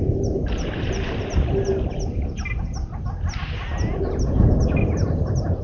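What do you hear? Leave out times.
Wild birds calling at a waterhole.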